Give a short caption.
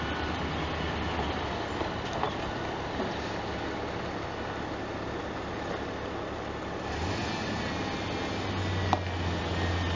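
Chevrolet Silverado 3500's 8.1-litre V8 gas engine running steadily at idle.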